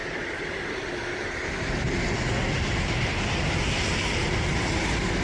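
Steady street noise: a rushing hiss with a low rumble that grows louder about one and a half seconds in.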